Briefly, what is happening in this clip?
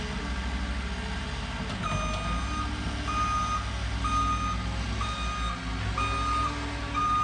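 Caterpillar compact track loader's diesel engine running and rising and falling under load while it works dirt, with its backup alarm beeping steadily as it reverses.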